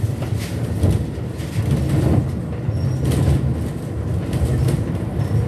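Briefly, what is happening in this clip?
Trolleybus interior noise while riding: a steady low rumble of the body and tyres on the road, with irregular knocks and rattles.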